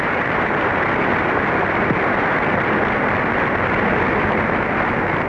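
Audience applauding steadily after the award winner is announced, heard through an old, muffled recording with a faint low hum.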